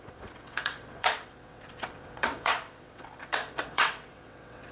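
Sharp plastic clicks and knocks, about seven in a few seconds, as the top of a SunSun external canister filter is fitted onto its plastic housing.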